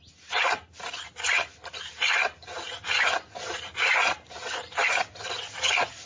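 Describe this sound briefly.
Homemade wooden hand plane cutting shavings from a wooden strip.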